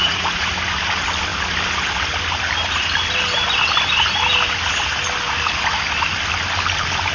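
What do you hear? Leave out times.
Steady running water.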